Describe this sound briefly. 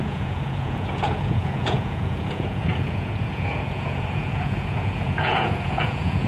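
Caterpillar hydraulic excavator's diesel engine running steadily under digging load, with short sharp clanks and scrapes of the steel bucket biting into rocky soil.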